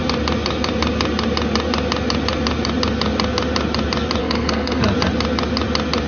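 Fuel dosing pump of a 5 kW Chinese diesel heater ticking steadily several times a second as it feeds fuel, wrapped in foam pipe lagging, over a steady low hum from the running heater. No resonance is carried through its strap mounting.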